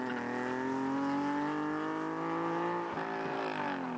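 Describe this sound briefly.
TVR Tamora's straight-six engine at full throttle as the car pulls away hard, revving up through the gears with quick drops in pitch at each upshift.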